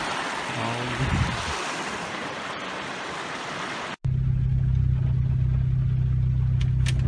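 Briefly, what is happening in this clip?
Mountain creek rushing over rocks, a steady rush of water.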